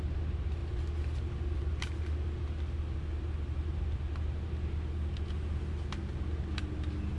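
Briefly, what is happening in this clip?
Air handler blower running with a steady low hum, the HVAC unit on and moving return air. A few light plastic clicks from the thermostat being handled.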